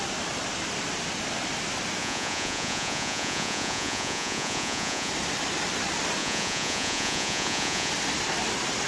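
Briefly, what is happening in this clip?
Water pouring over a dam's overflow wall and cascading down the rocks below: a steady, even rush of falling water.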